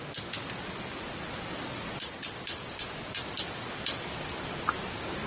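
Wright Tool 3/8-inch drive, 41-tooth ratchet clicking as it is worked slowly by hand: four sharp clicks at the start, a pause, then about seven more spaced clicks.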